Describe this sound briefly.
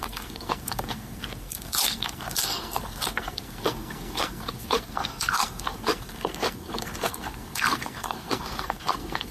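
Close-up crunching and chewing of a lettuce-wrapped burger: crisp lettuce leaves crackling at each bite, in irregular sharp crunches with softer chewing between.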